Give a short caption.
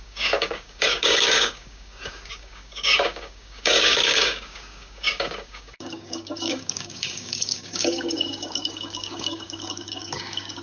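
A stainless steel food bowl pushed around a wooden floor by a cat's paw, clattering and scraping about a dozen times in short bursts.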